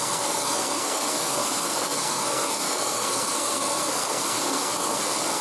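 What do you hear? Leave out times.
Handheld blow dryer running steadily, a rushing blast of air with a faint steady motor whine, blow-drying a dog's damp coat after a bath.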